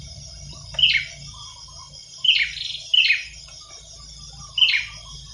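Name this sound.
bird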